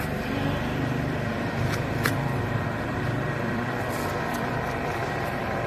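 Radio-controlled model car running on an asphalt track: a steady motor and drivetrain hum with tyre noise, and a few light clicks.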